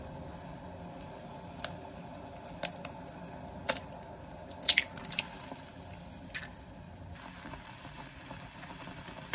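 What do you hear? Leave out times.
Scattered clinks and knocks of kitchen utensils against pots.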